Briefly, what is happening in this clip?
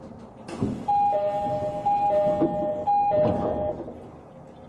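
JR 209-series electric train running, heard from inside the front car.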